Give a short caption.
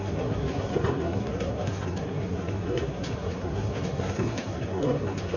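A steady low mechanical hum, with a few faint knocks and rustles now and then.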